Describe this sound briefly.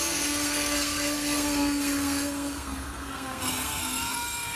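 Amtrak Superliner bilevel passenger cars rolling past, their steel wheels squealing on the rails in steady held tones over a rolling hiss.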